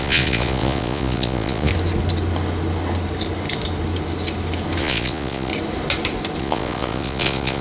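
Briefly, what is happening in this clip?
Plastic clicks, taps and rattles of a Warbotron Whirlwind transforming robot figure's parts being folded, swivelled and pegged into place by hand, in irregular bursts with a few sharper snaps.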